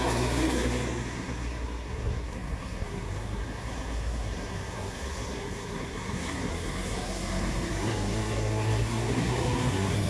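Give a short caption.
Riding noise from an electric scooter.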